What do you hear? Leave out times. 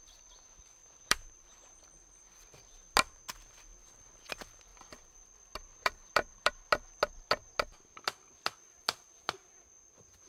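Sharp chopping strikes on green bamboo. A few single blows come first.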